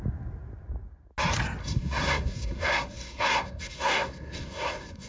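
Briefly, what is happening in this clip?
A low wind rumble on the microphone.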